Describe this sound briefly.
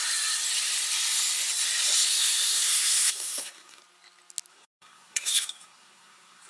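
Faucet running into a stainless steel sink of soapy water while lawn edger parts are rinsed.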